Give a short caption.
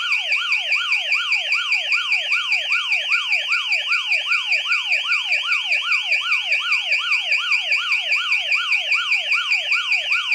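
HOMSECUR H700 burglar alarm siren going off after a motion sensor is triggered with the system armed.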